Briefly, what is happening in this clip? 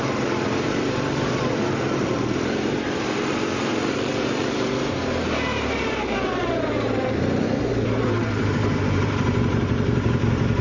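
Argo amphibious ATV's engine running as it drives.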